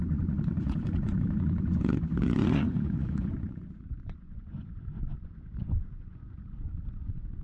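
ATV engine running hard under throttle, with a short rushing burst about two seconds in, then lower, uneven running with scattered knocks and clatter.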